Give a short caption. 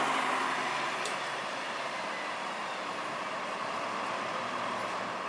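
New Flyer D40LFR diesel transit bus pulling past and away.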